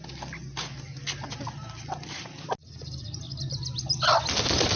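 A hen held by its wings flapping and struggling in a rapid flurry of wingbeats near the end, over a low steady hum.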